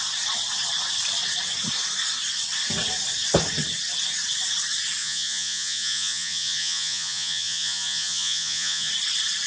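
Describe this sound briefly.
Steady high-pitched chorus of insects.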